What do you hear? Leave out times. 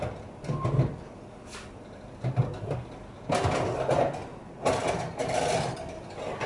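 Metal oven rack and enamelled roasting tray clattering and scraping as the tray is handled and pulled out, in an irregular run of knocks and scrapes.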